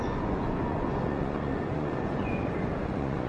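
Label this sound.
ringing tone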